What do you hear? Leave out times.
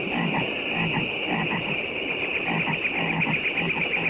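Night-time swamp sound from an advertisement.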